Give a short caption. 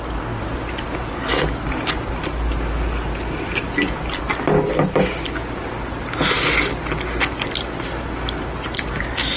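Close-up eating sounds: chewing rosé tteokbokki rice cakes and rice balls, with scattered light clicks of chopsticks and a metal-tipped spoon against the plastic takeout tray.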